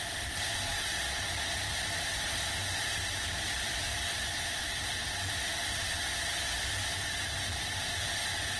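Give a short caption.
Yamaha XT660R's single-cylinder engine running steadily at road speed, heard from a helmet camera with heavy wind rushing over the microphone.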